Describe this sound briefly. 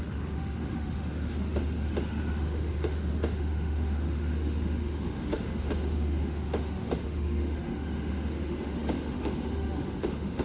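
Long train of passenger coaches passing close, the wheels clacking steadily over rail joints.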